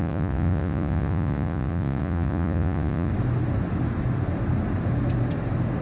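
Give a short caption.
Steady cabin noise in the cockpit of a Beechcraft Premier 1A twin-turbofan business jet in descent: an even rush of airflow over a low, constant hum.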